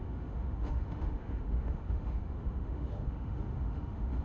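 Narrow-gauge railway carriage rolling on the rails as the train arrives at a station: a steady low rumble with a few sharp clicks and knocks from the wheels and running gear.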